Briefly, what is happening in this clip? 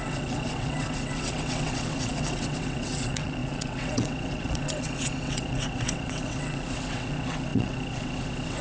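Small clicks and short scrapes of nail-stamping tools working on a metal stamping plate.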